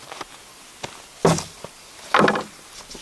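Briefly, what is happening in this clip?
Scattered wooden knocks and clatter of split poles and boards being handled.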